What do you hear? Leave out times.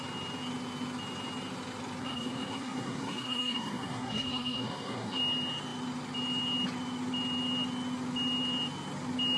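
Genie Z-60 articulating boom lift driving.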